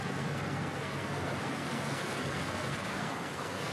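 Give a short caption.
Steady wind on the microphone and choppy waves on open water.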